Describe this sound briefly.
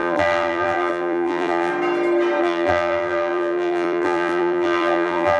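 Full peal of several swinging church bells heard up close in the belfry. Their clapper strokes fall irregularly and overlap, while the bells' tones ring on without a break.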